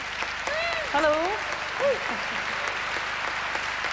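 Audience applauding steadily in a concert hall, with a short spoken "hello" over it about a second in.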